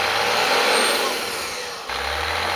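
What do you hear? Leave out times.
Toyota Land Cruiser 100 4x4 engine revving hard in two surges.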